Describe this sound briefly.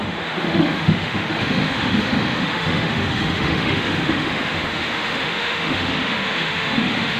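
Heavy rain pouring steadily onto the ground and road.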